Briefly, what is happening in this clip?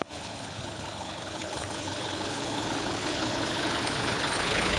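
A light diesel box truck approaches on a wet road and passes close by.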